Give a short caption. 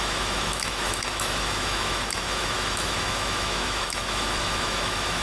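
Computer mouse clicking: about ten sharp single clicks at uneven intervals, over a steady microphone hiss.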